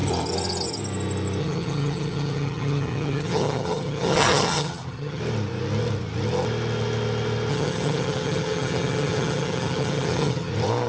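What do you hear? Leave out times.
Mercedes-Benz CLK GTR's V12 running at idle with a series of throttle blips.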